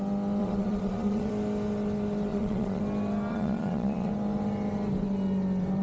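Sport motorcycle engine running at a steady cruising speed, a single even drone with wind rush. The pitch sags briefly about five seconds in, then holds steady again.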